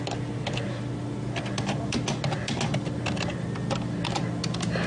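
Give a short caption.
Typing on a computer keyboard: irregular runs of keystroke clicks with short pauses between them, over a faint steady hum.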